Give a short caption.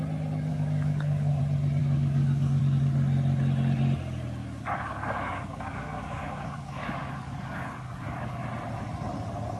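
Cessna 206's six-cylinder piston engine droning on final approach, growing louder as the plane nears.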